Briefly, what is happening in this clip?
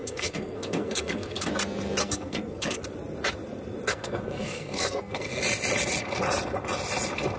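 Steam from a coffee machine's copper steam pipe frothing milk in a steel jug.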